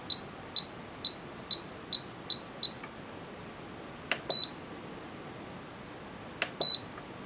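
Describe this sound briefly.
Spektrum DX6i transmitter beeping as its menus are scrolled through.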